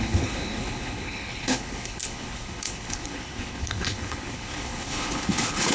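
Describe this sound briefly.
Small metal parts being handled on a workbench: a few separate light clicks.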